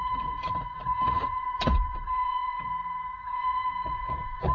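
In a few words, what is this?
car chime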